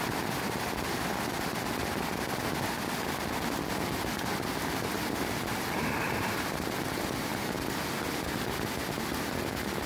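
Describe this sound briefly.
Steady rain falling on the trees and ground, mixed with the rushing of floodwater pouring across a flooded woodland trail.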